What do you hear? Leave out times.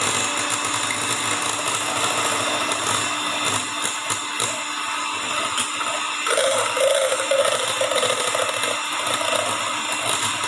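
Electric hand mixer running steadily at speed, its wire beaters whipping egg whites in a stainless steel bowl.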